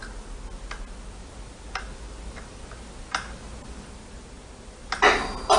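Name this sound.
clicks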